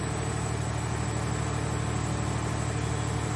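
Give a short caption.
Mobile car shell baler's hydraulic power unit running steadily as the press closes on a scrapped car body.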